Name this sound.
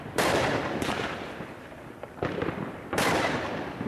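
fireworks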